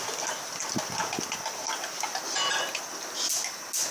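A Rottweiler chewing and gnawing on a raw pork shoulder: a run of irregular clicks and smacks from its jaws and teeth on the meat and bone, with a couple of louder clicks near the end.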